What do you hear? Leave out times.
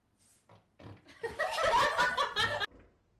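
A small child blowing raspberries against someone's arm, buzzy lip-fart sounds mixed with laughter, in two loud stretches.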